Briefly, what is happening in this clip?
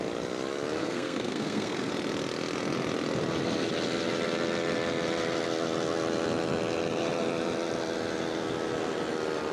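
A small gasoline engine running, its pitch rising and falling as it revs up and down several times.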